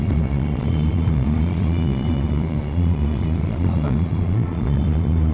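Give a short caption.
Intercity coach cruising on a highway, heard from inside the passenger cabin: a steady low rumble of engine and road noise.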